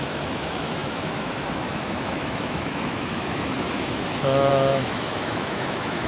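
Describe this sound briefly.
Mountain creek rushing over boulders: a steady rush of water.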